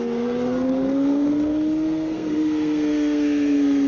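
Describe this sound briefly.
2012 BMW S1000RR's inline-four engine at high revs on track.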